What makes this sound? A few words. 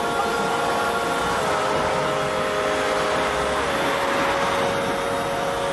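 drone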